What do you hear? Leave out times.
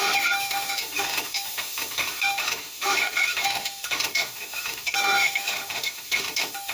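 A spatula stirring and scraping fried onions and spices around the bottom of an aluminium pressure cooker: quick, repeated scrapes and clinks against the metal pot, with a brief ringing tone now and then.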